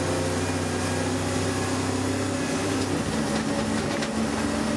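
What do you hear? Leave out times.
Fire engine running under way, heard from inside the cab: a steady engine drone whose pitch climbs slowly.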